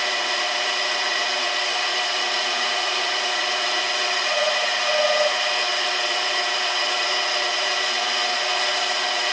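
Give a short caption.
Milling machine spindle running with an end mill fitted, a steady whine made of several fixed tones.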